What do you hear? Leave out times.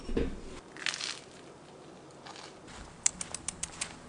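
Crisp toast being handled and bitten into.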